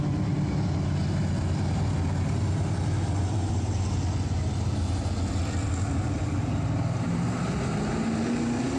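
Stock car engines running at a steady, loud drone; near the end the pitch rises as the cars accelerate.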